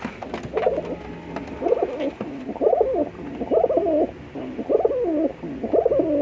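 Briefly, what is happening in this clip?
Domestic pigeon cooing.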